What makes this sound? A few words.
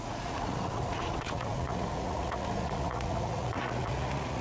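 engine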